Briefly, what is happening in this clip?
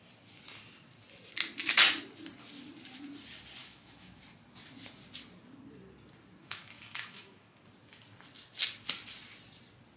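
Hook-and-loop wrist straps on fingerless gym gloves ripping open and pressing shut as the gloves are put on: a few short tearing rasps.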